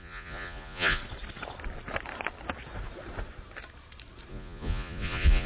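Leaves and branches of a bush brushing and rustling against the microphone in a few sharp scrapes. The loudest comes about half a second in, and a cluster follows near the end.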